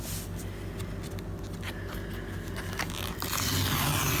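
Cardboard mailer being handled with a few faint clicks, then its perforated tear strip ripped open for about a second near the end.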